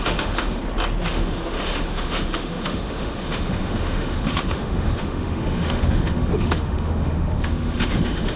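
Brompton folding bike rolling over stone flagstones and cobbles, its frame and fittings rattling in irregular clicks over a steady low rumble of the tyres.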